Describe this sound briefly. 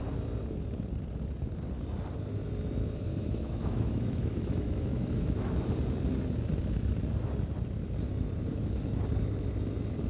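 Yamaha Ténéré 250's air-cooled single-cylinder engine running under way on a gravel road, mixed with wind and tyre noise.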